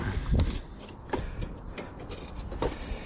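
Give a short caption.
Irregular knocks, clicks and scraping of an EGR cooler and tools being handled against the engine while it is worked into place.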